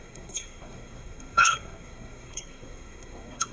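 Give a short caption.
Marker writing on a glass lightboard.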